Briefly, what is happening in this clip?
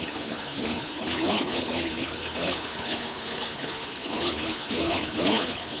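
Dirt bike engine revving up and down over and over as the rider works the throttle along a trail, heard close from the bike, with a steady rush of wind and road noise.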